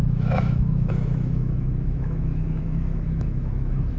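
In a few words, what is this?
engine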